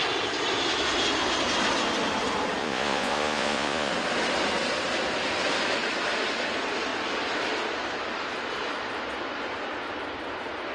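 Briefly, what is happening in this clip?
Airbus A380-861's four Engine Alliance GP7270 turbofans at landing-approach power as the jet passes low overhead.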